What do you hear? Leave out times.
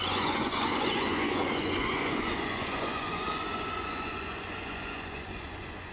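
Brushed electric motor of a Traxxas Stampede XL-5 RC truck whining as it drives, its pitch rising and falling repeatedly with the throttle.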